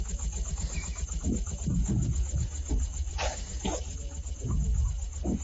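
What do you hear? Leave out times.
Film battle soundtrack at low level: the fast, continuous rattle of Gatling guns firing over a low rumble.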